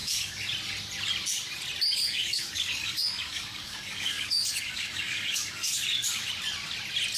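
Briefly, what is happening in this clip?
A group of budgerigars chattering: many short, high chirps and squawks overlapping without a break.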